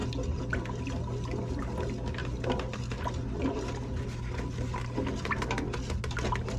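Cold grape juice being stirred in a pot as pectin is mixed in: liquid swishing with many quick light clinks and ticks of the utensil against the pot, over a steady low hum.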